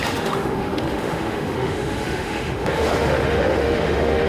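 Water splashing at the side of a boat where two hooked fish thrash at the surface, over a steady low hum that grows a little louder about two and a half seconds in.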